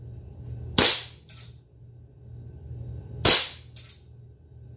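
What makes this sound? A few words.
BB gun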